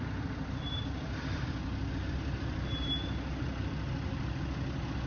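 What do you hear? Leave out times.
A vehicle engine running, a low steady rumble that grows slowly louder.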